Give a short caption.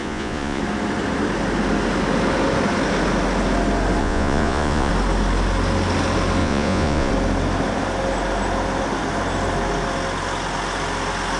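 Arriva Trains Wales diesel multiple unit rolling slowly past on the platform line with a heavy engine rumble.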